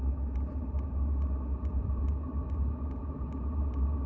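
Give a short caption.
Vevor diesel air heater running on homemade biodiesel.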